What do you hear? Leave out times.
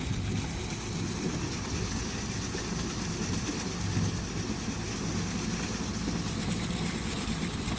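Case 721F wheel loader's diesel engine running steadily while its beet chopper bucket turns, chopped beet spilling out of the bucket onto the pile.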